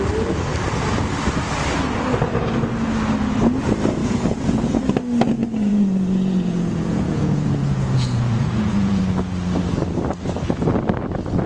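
Lamborghini Aventador LP700-4's 6.5-litre V12 accelerating past, its pitch rising at first and then falling away as it drives by and eases off, with a few sharp pops mixed in.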